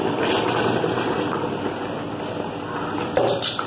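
Parboiled rice being scooped by hand from an aluminium bowl into a large aluminium pot of bubbling biryani gravy, over a steady simmer, with one sharp clink of the bowl against the pot a little over three seconds in.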